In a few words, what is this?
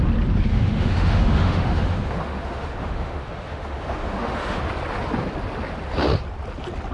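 wind and waves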